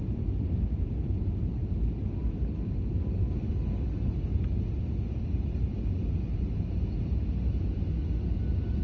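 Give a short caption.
Steady low rumble of cabin noise inside an Airbus A321 airliner on descent: the jet engines and airflow heard from a window seat.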